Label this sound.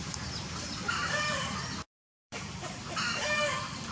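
animal call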